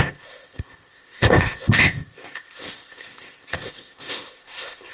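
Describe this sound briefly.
Scattered knocks, taps and rustling of things being handled by hand.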